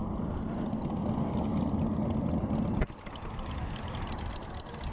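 A motorcycle engine idling with a steady low hum. About three seconds in there is a sharp click, and after it a lower, rougher engine rumble carries on.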